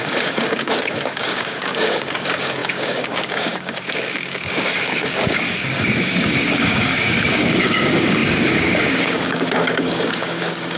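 YT Jeffsy 27 mountain bike rolling over a dirt singletrack: steady tyre noise on dirt, with frequent clicks and rattles from the bike over bumps.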